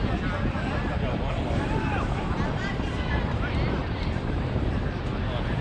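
Steady low rumble of wind on the microphone, with scattered voices talking across the field.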